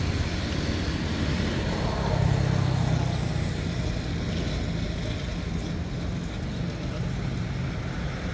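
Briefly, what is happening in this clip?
Road traffic.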